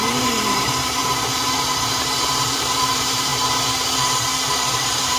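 Electric mixer running steadily with a motor whine, beating eggs into creamed butter and sugar for cookie dough.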